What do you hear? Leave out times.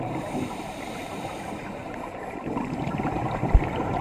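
Scuba regulator breathing underwater.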